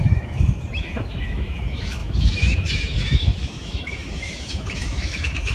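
A roosting colony of flying foxes calling in the trees: a constant jumble of short, high-pitched squeaks and chatter.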